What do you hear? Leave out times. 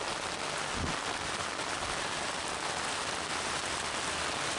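Heavy rain falling steadily, with a few sharp drop taps.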